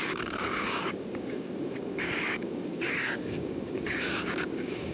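Felt-tip marker drawing on paper: one long stroke lasting about a second, then three shorter strokes about a second apart.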